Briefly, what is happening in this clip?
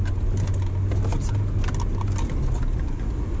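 Engine and tyre noise of a 4x4 heard inside its cabin while it is driven on a rough track, with frequent rattles and clicks from the cabin.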